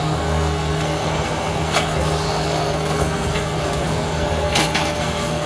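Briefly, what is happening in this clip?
Diesel engine of a Hyundai 55W-9A wheeled mini excavator running at a steady pitch while it digs a trench, with scattered sharp knocks at irregular moments.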